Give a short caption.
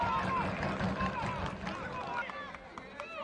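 A small football crowd cheering and shouting, many voices at once with scattered claps.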